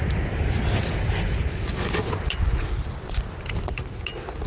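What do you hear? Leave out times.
Open wood fire crackling with scattered sharp pops and clicks.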